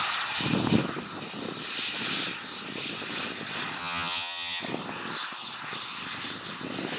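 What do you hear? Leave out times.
Embraer Phenom 100 business jet's twin turbofan engines running as it rolls along the runway, growing louder as it nears.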